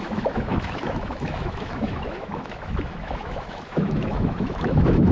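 River water splashing and paddle strokes around a descent racing boat, with wind rumbling on the microphone that grows heavier from about three and a half seconds in.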